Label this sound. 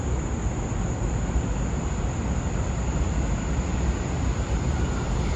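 train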